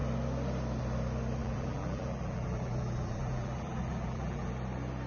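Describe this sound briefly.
Case backhoe loader's diesel engine running while it works the front loader bucket. Its speed drops and picks up again several times as the load comes on and off.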